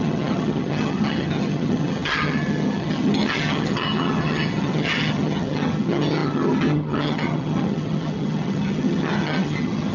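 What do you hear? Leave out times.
Metal-turning lathe and workshop machinery running with a steady hum, broken by several sharp metallic clanks and clinks as a steel truck wheel rim is handled and clamped in the lathe chuck.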